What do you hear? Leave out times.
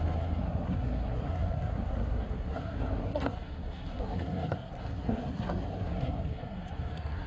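1929 Ford Model A pickup's four-cylinder engine and drivetrain pulling the truck along, with a rising whine several times as it picks up speed and scattered knocks and rattles. Heard from inside the noisy, drafty cab with wind noise over the microphone.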